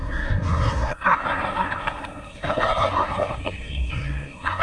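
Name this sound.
turkey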